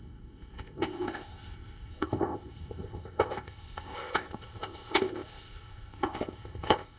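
Food sizzling in a pan while it is stirred, the spoon knocking and scraping against the pan about once a second until about seven seconds in.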